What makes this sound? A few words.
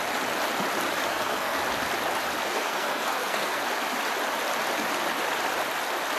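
stream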